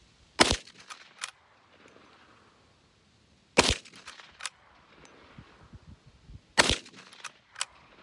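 Three .357 Magnum shots from an Uberti 1873 Winchester lever-action short rifle, about three seconds apart. A lighter metallic clack follows each shot as the lever is worked to chamber the next round.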